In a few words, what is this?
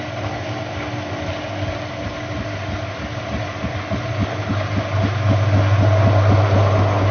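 washing machine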